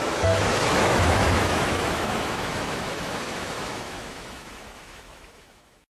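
A steady rushing noise that slowly fades out to silence about five and a half seconds in.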